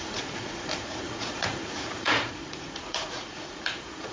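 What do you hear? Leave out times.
Light clicks and taps of thin white spacer strips being picked up and set down on an MDF routing jig.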